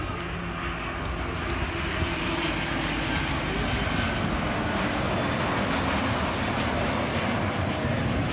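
Wizz Air Airbus A320-family airliner's twin jet engines on a low flypast: a steady rushing jet noise that grows louder throughout as the aircraft comes closer.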